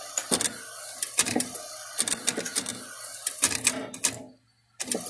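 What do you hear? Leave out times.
Flatbed UV inkjet printer printing poker chips.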